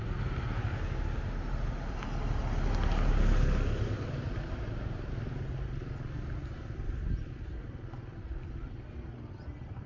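A motor vehicle passing close by on a road, its engine and tyre rumble swelling to a peak about three seconds in and then fading away into steady street background.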